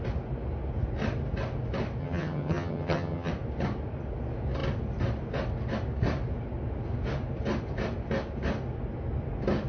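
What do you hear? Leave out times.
A halved coconut scraped by hand on the serrated metal blade of a coconut grater stool (kudkuran), grating out the fresh meat.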